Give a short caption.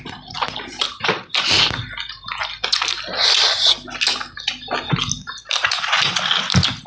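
Close-up wet eating sounds of people eating chicken and rice by hand: irregular chewing, lip-smacking and squelches, with short clicks.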